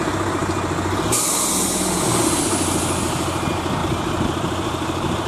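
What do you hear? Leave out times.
Level crossing warning alarm pulsing as the barriers come down, over the steady low hum of road vehicle engines waiting at the crossing.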